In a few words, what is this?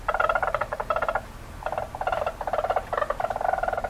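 weasel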